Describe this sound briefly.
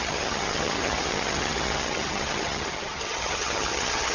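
Water of a small rocky cascade running steadily into a pool, an even rushing noise.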